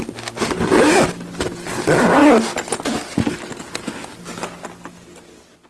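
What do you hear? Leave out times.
Zipper on a canvas bag being pulled shut in several rising strokes.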